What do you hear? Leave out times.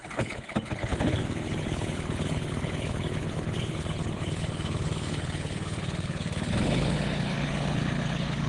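Honda HSS928 two-stage snowblower running steadily, its single-cylinder Honda engine driving the auger and impeller through heavy, wet slush.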